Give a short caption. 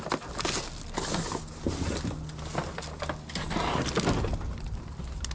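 Large plastic bags rustling and crinkling as they are handled and shifted, with scattered light knocks and scrapes.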